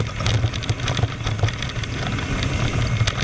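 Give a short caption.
Wind rushing over the microphone and tyre rumble on a loose dirt-and-gravel trail as a mountain bike descends at speed. Many small knocks and rattles from the bike run through it.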